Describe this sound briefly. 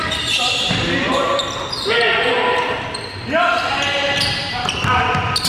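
Live sound of an indoor basketball game: a basketball bouncing on a hardwood court among players' shouts, echoing in a large gym.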